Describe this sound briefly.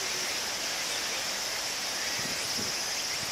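Insect chorus outdoors: a steady, high-pitched continuous drone with no breaks.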